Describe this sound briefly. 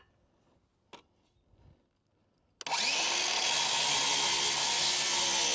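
A few light knocks.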